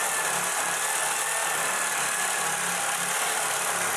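Handheld electric double-cut sheet metal shear running steadily as it cuts through sheet steel, its blades taking out a narrow strip about 3/16 inch wide that curls off the cut.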